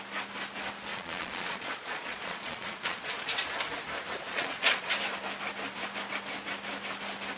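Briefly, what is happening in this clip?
Back-and-forth scratchy rubbing strokes on a painted backdrop as fresh white acrylic is wiped and smeared out by hand.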